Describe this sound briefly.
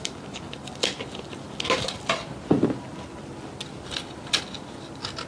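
Irregular clicks, snaps and small cracks as a thin pry tool works the cracked screen of a water-damaged smartphone away from its frame, with a few sharper snaps among fainter scraping ticks.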